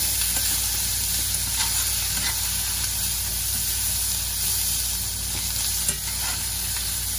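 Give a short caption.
Asparagus searing in butter and oil in a hot cast-iron skillet: a steady sizzle, with a few sharp clicks.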